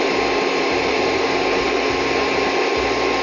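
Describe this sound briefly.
Dreame H12 Pro wet/dry vacuum running its self-cleaning cycle in its docking station at maximum (ultra) suction. A steady high motor whine sits over the rush of suction as the roller brush is flushed and the dirty water is drawn into the dirty-water tank.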